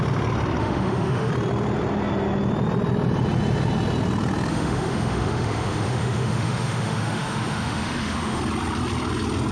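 Class 37 diesel-electric locomotive, its English Electric V12 engine running at a steady note as the locomotive-hauled train pulls out and draws away.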